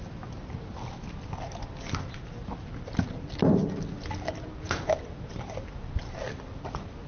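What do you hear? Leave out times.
A German Shepherd–Kelpie cross dog chomping on frozen raw turkey thigh steaks, with repeated crunching, biting and licking. A few louder knocks against its stainless steel bowl come through.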